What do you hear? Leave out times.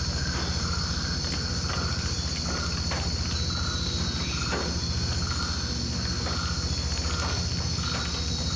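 Amazon rainforest ambience: a steady high-pitched drone of insects.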